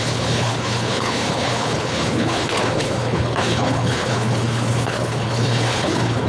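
A knife and cleaver knocking on a cutting board while salmon is cut, a handful of sharp irregular knocks about a second apart, over a steady low hum.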